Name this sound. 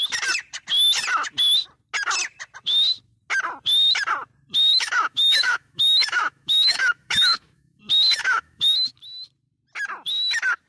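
grey francolin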